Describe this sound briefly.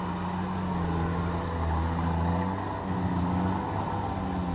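Nissan Patrol 4x4's engine revving up and down under load as it crawls through a muddy stream bed.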